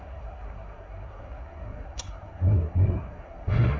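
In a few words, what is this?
computer clicks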